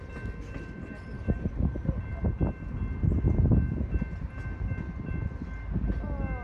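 Grand Canyon Railway passenger train rolling past at a grade crossing: a low rumble of steel wheels with irregular clacks and knocks as the car trucks pass over the crossing. Over it, a steady high-pitched ringing tone that stops about six seconds in.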